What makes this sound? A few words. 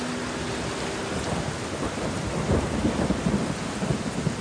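thunderstorm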